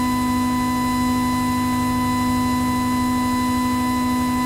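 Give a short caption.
A steady electrical hum with a few fainter overtones, unchanging and with nothing else on it: the blank soundtrack of a silent newsreel transfer.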